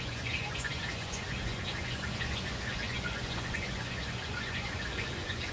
Soundscapes > Nature
Indigo extracting 10/27/2024
extracting, indigo, plants